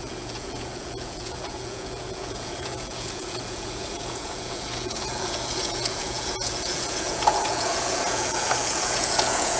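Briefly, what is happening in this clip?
G scale model freight train running on garden track: wheels and locomotive motors rolling with a steady hiss and occasional clicks, growing louder as the cars pass close by.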